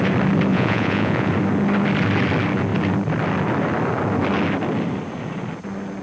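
Film-soundtrack anti-aircraft fire: a dense, continuous rumble of flak bursts with a couple of sharper blasts, over a steady low hum. The rumble fades about five and a half seconds in, and a narrator's voice follows.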